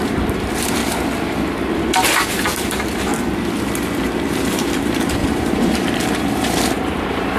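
Mango tree branches and leaves rustling as they are pulled down by hand to pick green mangoes, with a few sharp cracks of twigs about two seconds in, over a steady background hiss.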